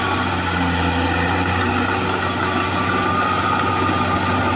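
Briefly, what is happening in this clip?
Caterpillar D6R XL bulldozer's diesel engine running steadily.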